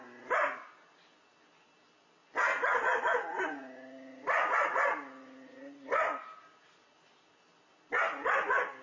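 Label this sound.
dog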